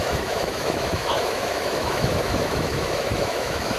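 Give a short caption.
Steady rushing of a mountain stream pouring over rocks into a pool.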